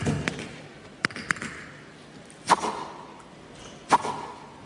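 Several sharp knocks and smacks at uneven intervals, each ringing on briefly in a large hall, the loudest about two and a half and four seconds in.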